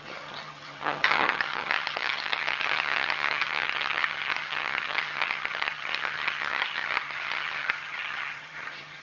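Audience applauding, starting about a second in and dying away near the end, over a steady low hum.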